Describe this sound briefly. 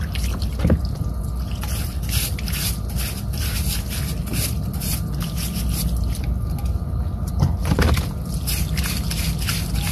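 Hands working a stone loose from wet, muddy ground: faint wet dripping and squishing.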